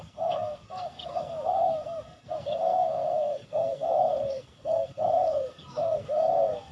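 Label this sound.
dove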